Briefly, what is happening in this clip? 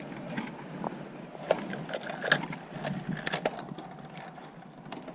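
Scattered light knocks and rubbing from fishing gear being handled aboard a kayak.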